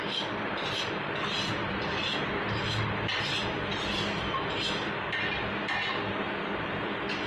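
A small tool scraping and rubbing against a small container in repeated short strokes, roughly two a second, with a sharper click about three seconds in.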